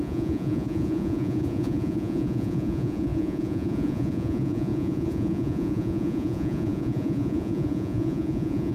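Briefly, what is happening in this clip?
Steady cabin drone of a jet airliner in flight, heard from inside the cabin: engine and airflow noise with a steady low hum.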